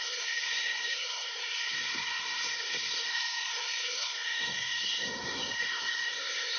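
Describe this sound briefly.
Coaxial drone's motors and propellers whining steadily in a hover.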